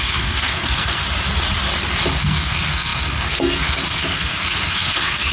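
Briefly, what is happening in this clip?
Chicken drumsticks sizzling steadily in hot fat in an electric skillet, with frequent small crackles and pops. Now and then wooden chopsticks tap and scrape against the pan as the pieces are turned.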